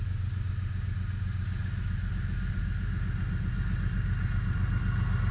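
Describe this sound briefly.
Diesel-hauled coal train: a steady low locomotive engine rumble.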